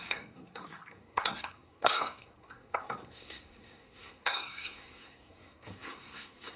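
Serving spoon knocking, clinking and scraping against a ceramic bowl and a pan as mezze maniche are tossed in sauce and served. The knocks come irregularly, several close together, and the loudest is near the end.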